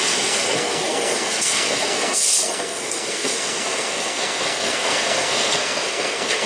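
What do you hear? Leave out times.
Long rake of bogie oil tank wagons rolling past at speed, a loud steady rumble of wheels on rail with repeated clicks as the wheels cross rail joints.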